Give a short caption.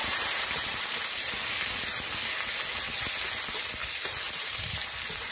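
Spice tempering sizzling steadily in hot oil in a kadai: mustard seeds, dried red chilli, cumin, curry leaves and freshly added ginger frying.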